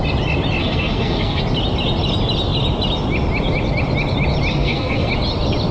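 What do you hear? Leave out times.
Many small birds chirping and chattering together.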